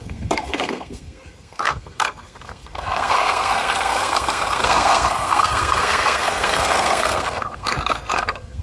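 Plastic toy police car handled with a few knocks, then pushed by hand across rough concrete, its wheels giving a steady rolling noise for about five seconds before it stops.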